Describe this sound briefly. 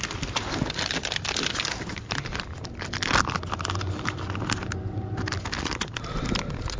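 Close-up crinkling and rustling handling noise with many irregular clicks.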